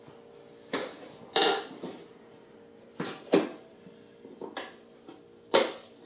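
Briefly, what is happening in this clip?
Steel tire irons clinking and scraping against an aluminium dirt bike rim as the tyre bead is levered off the rim: irregular sharp metallic clanks, a dozen or so.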